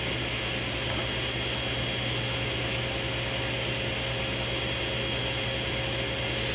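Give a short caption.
Cabinet table saw running at speed.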